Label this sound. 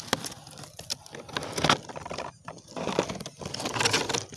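handling noise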